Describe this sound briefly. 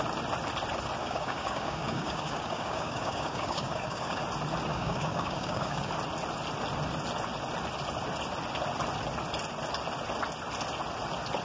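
Steady rain falling in a thunderstorm, an even hiss with scattered faint drop taps.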